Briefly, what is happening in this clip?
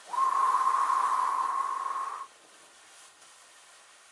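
Propane torch jet hissing into the hot kiln's side hole, feeding gas for reduction firing.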